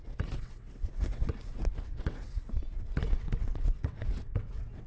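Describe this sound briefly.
A basketball being dribbled hard on a hardwood gym floor in quick, uneven bounces.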